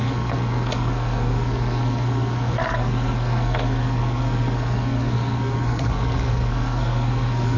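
A few scattered clicks of laptop keyboard keys pressed during start-up, over a steady low hum.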